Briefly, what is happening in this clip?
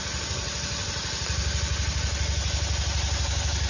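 Vehicle engine running with a fast, even low pulsing.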